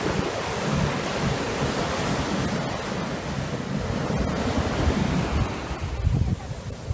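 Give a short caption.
Small waves breaking and washing up a sandy beach, with wind buffeting the microphone.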